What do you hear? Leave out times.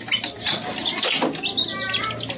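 A brood of month-old kampung chicks (Indonesian free-range chickens) cheeping, with many sharp taps of beaks pecking at the feed tray and now and then a flutter of wings.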